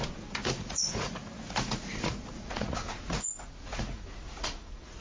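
Pet squirrel giving two short, high-pitched bird-like chirps about two and a half seconds apart, over scattered clicks and rustling.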